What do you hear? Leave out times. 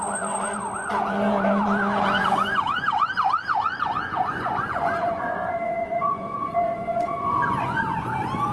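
A run of emergency-vehicle sirens, cut one after another. First a slow rising wail over traffic.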